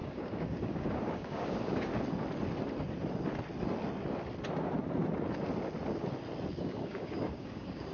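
Wind rushing over the microphone as a mountain bike rolls fast down dry dirt singletrack, its tyres rumbling on the trail, with a couple of sharp clicks from the bike over bumps, about four and a half seconds in and near the end.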